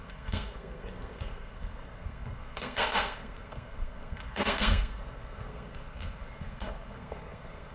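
Light, scattered clicks of a computer keyboard and mouse, with two louder bursts of quick clatter about two and a half and four and a half seconds in.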